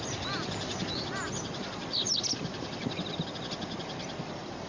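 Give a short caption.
Birds calling outdoors.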